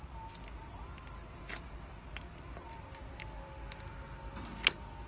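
Fingers pressing and scooping thick slime in a small plastic tub, giving scattered wet clicks and small pops, the sharpest about four and a half seconds in, over a steady low rumble.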